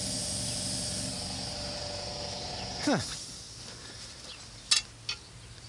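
A steady low mechanical hum, with a faint high whine over it, that drops away just after two and a half seconds in. Two sharp clicks follow near the end.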